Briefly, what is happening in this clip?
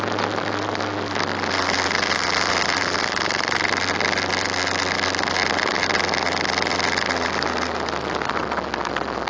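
Motorcycle engine running steadily under way, heard from an onboard camera with wind and road noise and the hum of surrounding scooter traffic.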